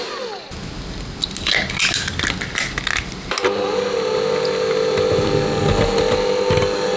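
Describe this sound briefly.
Electric hand mixer running steadily, its beaters whirring through creamed butter in a glass bowl.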